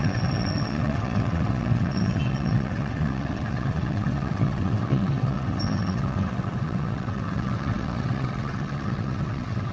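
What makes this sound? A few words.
passing train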